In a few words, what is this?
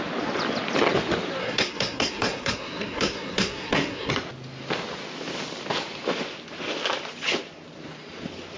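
knocking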